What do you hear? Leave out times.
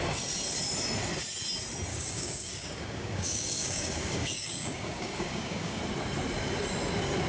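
Freight train wagons rolling past close by, a steady rumble and clatter of steel wheels on rail.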